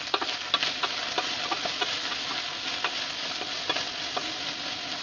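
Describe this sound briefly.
Sliced okra sizzling as it fries in oil in a stainless steel pan, stirred with a wooden spatula that scrapes and knocks against the pan. The knocks come in clusters.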